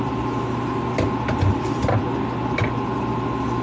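Light clicks and knocks of product packaging and small bottles being handled on a table, about four short taps over a steady background hum.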